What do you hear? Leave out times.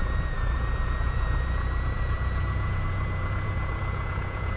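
Cessna 172 Skyhawk's piston engine running at low taxi power, heard as a steady low drone through the cockpit intercom feed.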